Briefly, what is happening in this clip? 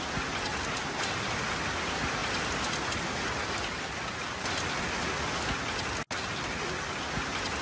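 Steady heavy rain pouring down.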